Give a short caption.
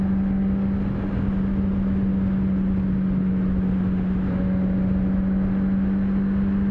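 Honda CBR650F inline-four engine running at steady high highway speed, with wind rushing over the helmet microphone.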